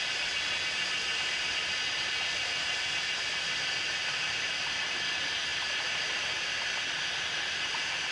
中路坑, 桃米里 - Cicada sounds and Frogs chirping
Cicada sounds, Frogs chirping
Zoom H2n MS+XY
Puli Township, 機車道, 17 May 2016, 18:36